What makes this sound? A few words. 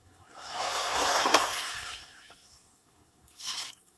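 waves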